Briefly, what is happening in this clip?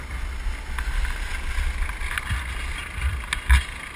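Skis scraping and crunching on clumpy, thin early-season snow, over a steady low rumble on the helmet camera's microphone.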